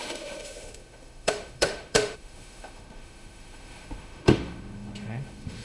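Hot pea and basil liquid poured from a stainless saucepan into a blender jar, followed by three sharp clinks of pot against jar. About four and a half seconds in comes one heavier knock, the loudest sound, as the jar is set down on the blender base.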